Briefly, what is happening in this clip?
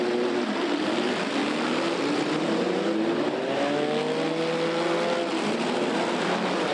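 Many demolition-derby cars' engines running and revving together, their pitches rising and falling and overlapping as the cars accelerate and ram one another.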